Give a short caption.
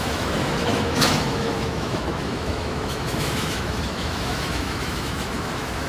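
Freight cars rolling past with a steady rumble of steel wheels on rail.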